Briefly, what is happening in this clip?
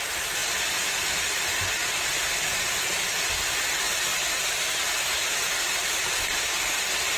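Sliced bell peppers, onions and ground meat sizzling steadily in a skillet.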